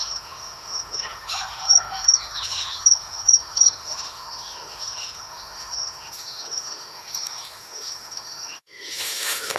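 Crickets chirping in a steady, high, pulsing trill. A run of louder high chirps comes between about one and three and a half seconds in.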